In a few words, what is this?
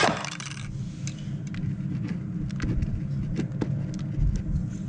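spray can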